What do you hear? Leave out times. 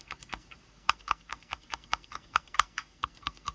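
Typing on a shroud-modded CIY X77 mechanical keyboard with linear Gateron Milky Black switches and Idobao Black Sakura DSA keycaps: fast runs of keystroke clacks broken by short pauses.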